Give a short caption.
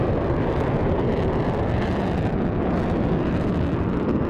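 Two Mitsubishi F-15J fighters' twin turbofan engines at takeoff power in a formation takeoff.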